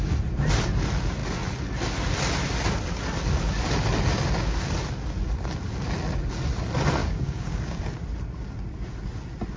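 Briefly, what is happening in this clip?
Tropical-storm-force wind blowing hard and buffeting the microphone, with a steady roar that swells in several gusts.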